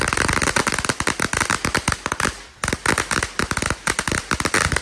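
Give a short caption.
Firework ground fountain spraying crackling sparks, giving off a dense, rapid crackle with a few brief lulls.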